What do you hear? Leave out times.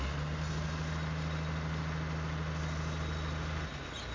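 Caterpillar 938 wheel loader's diesel engine running while the machine works dirt: a deep, steady engine note that shifts abruptly several times.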